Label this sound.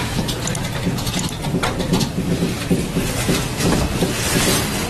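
room tone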